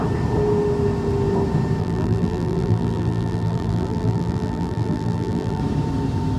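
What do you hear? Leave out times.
Interior of a Kawasaki C151 metro train running on its rails.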